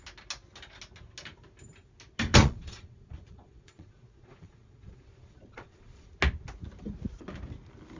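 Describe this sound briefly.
Knocks and clicks of someone moving through a small sailboat cabin.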